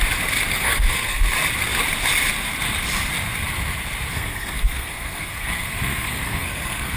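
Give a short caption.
Wind buffeting an action camera's microphone outdoors as a steady low rumble.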